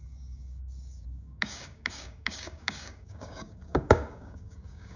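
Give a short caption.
Hand sanding: abrasive paper rubbed over wood in runs of quick back-and-forth strokes.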